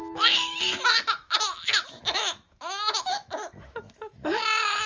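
A baby laughing hard in a run of short, high-pitched bursts, with a brief pause about halfway through. A few piano notes die away at the start.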